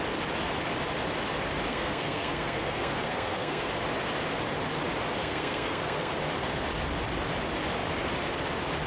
Beitou - Thunderstorm
Thunderstorm
H2n MS+XY 4ch
Taipei City, Taiwan, 19 August 2014